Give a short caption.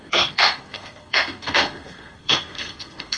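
Irregular sharp metallic clicks and knocks of parts and tools being handled while controls are fitted onto motorcycle handlebars.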